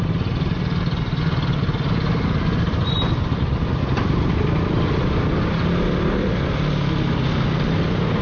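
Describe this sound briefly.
Motorcycle engine running under way in town traffic, its note rising and falling a few times.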